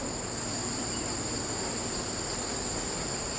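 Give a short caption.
Steady, high-pitched drone of insects in chorus, holding several even pitches without a break, with a few faint clicks over it.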